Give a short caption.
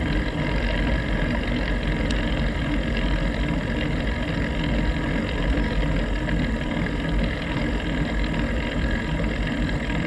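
Wind rumbling on a handlebar-mounted GoPro's microphone, with tyre noise from a bicycle rolling along a paved path and a few sharp clicks.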